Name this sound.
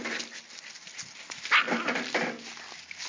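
dog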